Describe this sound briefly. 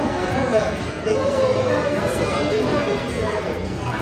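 Crowd chatter: many people talking over one another, with no single clear voice.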